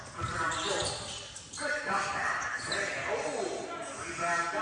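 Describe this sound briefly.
Basketball game in a gym: the ball bouncing on the hardwood court while players call out to each other, their voices echoing through the large hall.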